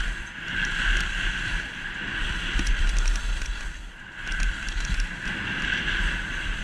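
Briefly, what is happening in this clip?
Skis hissing and scraping over snow on a downhill run, swelling and fading with each turn, over a low rumble of wind on the camera's microphone.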